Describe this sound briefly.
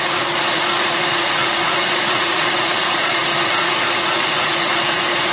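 Hot air rework station blowing a strong jet of air at 80% airflow: a steady hiss with a faint hum.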